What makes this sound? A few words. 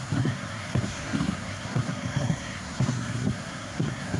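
steering column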